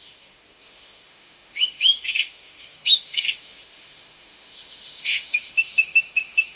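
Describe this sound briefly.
Birdsong: a steady succession of varied high chirps, rapid trills and short whistled phrases.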